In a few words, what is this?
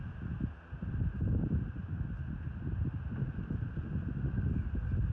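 wind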